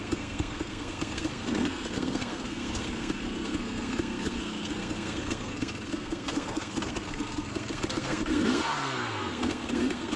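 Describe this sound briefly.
Off-road motorcycle engine running steadily under way.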